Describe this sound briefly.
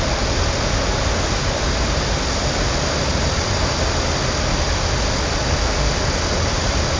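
Steady, unbroken roar of city traffic with a heavy low rumble, without any single passing vehicle standing out.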